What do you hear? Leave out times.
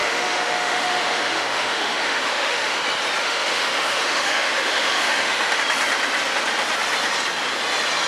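Freight train cars rolling past at speed close by: a steady rush of steel wheels on rail with clickety-clack.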